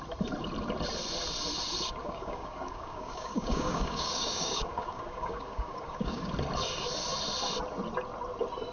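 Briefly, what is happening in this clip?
Scuba diver breathing through a regulator underwater.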